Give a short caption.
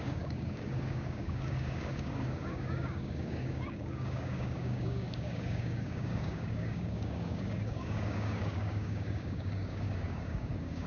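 Wind buffeting the microphone with a steady low rumble over small waves lapping on a sandy lake shore.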